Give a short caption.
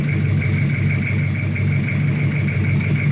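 Toyota 1C four-cylinder diesel engine idling steadily on the floor out of its vehicle, with its intake manifold off.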